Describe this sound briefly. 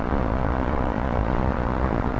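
Motorcycle cruising at steady highway speed, heard from the rider's seat: constant wind and road rush with a low, even engine hum underneath.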